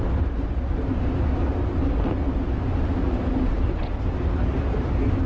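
Penang Hill funicular railway car climbing the hill, heard from the cab: a steady low rumble of the wheels running on the track, with a steady hum above it.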